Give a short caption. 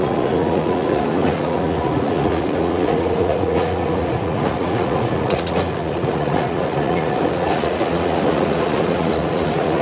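Hiroshima tram running along its track: a steady rumble of wheels on rail with a faint whine that rises slowly in pitch.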